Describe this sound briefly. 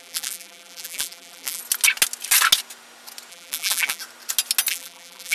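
Hand tin snips cutting notches in galvanized sheet metal: a string of sharp, separate snips.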